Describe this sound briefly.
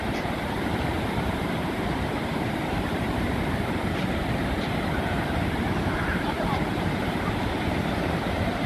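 Wind rumbling steadily on the microphone over the continuous wash of breaking ocean surf.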